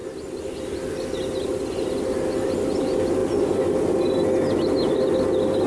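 Birds chirping over a steady low drone, fading in from silence and growing louder.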